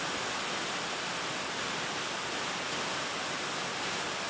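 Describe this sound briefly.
Steady rush of a waterfall.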